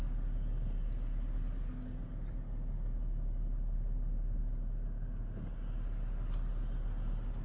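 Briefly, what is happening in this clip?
Cabin sound of an Audi A4 B6 with a 2.5 TDI V6 diesel while driving: a steady low engine drone and rumble from the tyres and road, with the pitch of the low notes shifting a little as the car moves.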